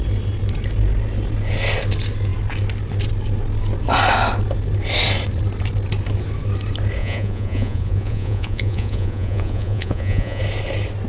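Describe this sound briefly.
Close-miked mouth sounds of eating samosa chaat with ghugni: chewing and biting, with many short scattered clicks and a few crunches. A steady low hum runs underneath.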